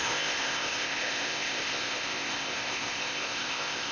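Belt grinder running steadily at low speed on a variable speed drive, a worn 400-grit belt rolling smoothly with an even hiss as it lightly grinds the edge of a Shun cleaver.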